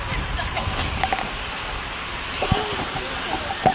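Outdoor crowd ambience on a busy walkway: faint chatter of passers-by over a steady background, with a few light clicks and one sharp click near the end.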